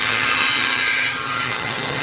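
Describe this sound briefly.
Tormach 1100M CNC mill spindle and end mill cutting a circular pocket into a metal plate.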